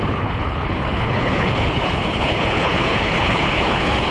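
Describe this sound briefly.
Wind rushing over an action camera's microphone as a tandem paraglider flies through steep banked turns.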